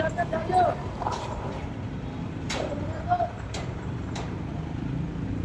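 Steady low rumble of road traffic, with short snatches of nearby talk and a few sharp clicks.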